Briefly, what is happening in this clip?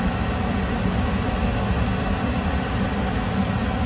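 Jet engines of an Airbus A330 freighter running at taxi power: a steady rush with a thin high whine over it.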